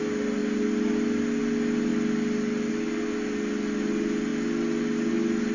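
Singing bowls (singing rin) ringing together in a sustained drone of several steady overlapping tones, one of them swelling near the end.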